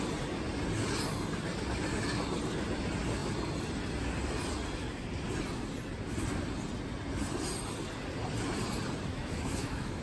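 Double-stack intermodal freight train of container-laden well cars rolling past, a loud, steady rumble of steel wheels on rail.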